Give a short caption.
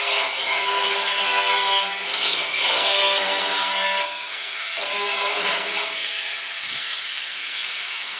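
Electric angle grinder grinding the cut steel edges of a steel drum smooth.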